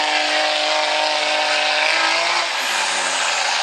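Dodge Ram dually's Cummins inline-six turbo-diesel running hard at high revs while pulling a weight-transfer sled, with tyres churning in the dirt. About three-quarters of the way through, the revs drop away in a falling pitch as the engine comes off the throttle.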